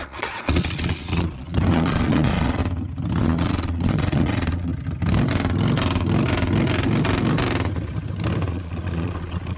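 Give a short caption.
Harley-Davidson Dyna FXDX's Twin Cam 88 V-twin being cranked over on the starter in several short attempts, a sign of its hard starting.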